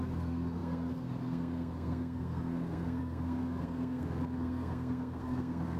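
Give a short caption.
Light propeller aircraft's engine running steadily, heard from inside the cabin as a low, even hum.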